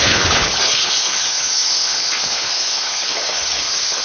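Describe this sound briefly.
A handheld electric circular cutter runs loud and steady as it cuts through an 8 mm laminate floor plank.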